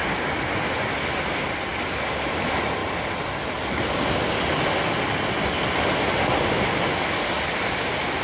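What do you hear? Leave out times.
Small waves breaking on a sandy beach and washing up over the sand.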